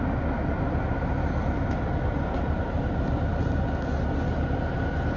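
A steady low rumble with hiss over it and a faint, steady high whine, broken only by a couple of light ticks.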